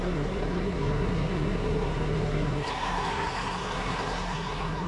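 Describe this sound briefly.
Badlands ZXR 12,000 lb electric winch reeling in its wire rope under heavy load, dragging the Jeep as dead weight.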